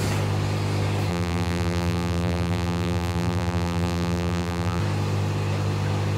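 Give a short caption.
Steady electrical hum of running aquarium equipment, a low drone under an even hiss, with a few faint ticks.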